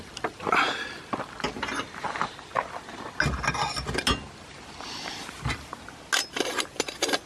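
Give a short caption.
Sharp metal clinks and clicks of a Bialetti stovetop moka pot being handled, screwed together and set down on the grate of a portable gas stove.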